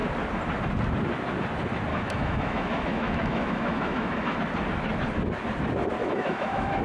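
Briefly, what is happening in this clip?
A locomotive-hauled passenger train rumbles slowly past with a diesel engine running low.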